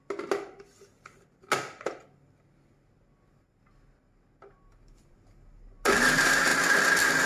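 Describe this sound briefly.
A couple of plastic knocks as a blender jar is handled and seated on its base.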